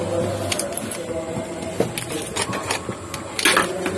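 Snap-off utility knife slicing through packing tape and cardboard on a parcel box, with scattered scrapes, clicks and crackles of the box being handled; the loudest crackle comes about three and a half seconds in.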